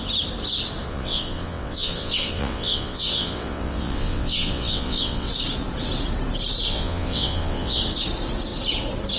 Morning ambience on the center of a small village, a very quiet morning.